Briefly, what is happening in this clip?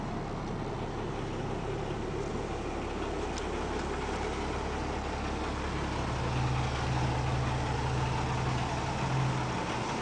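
International DT466E inline-six turbo diesel in a school bus idling steadily.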